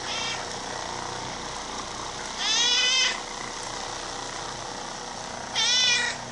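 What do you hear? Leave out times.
A large domestic cat meowing while an electric massager is run over its back: one short faint meow.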